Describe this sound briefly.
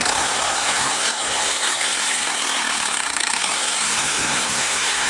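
A few strokes of a hand hacksaw on a metal tub drain pipe.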